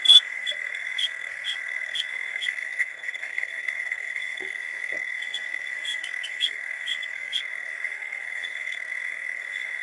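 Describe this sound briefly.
Night chorus at a waterhole.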